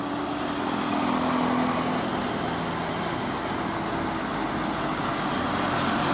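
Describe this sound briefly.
Road traffic passing.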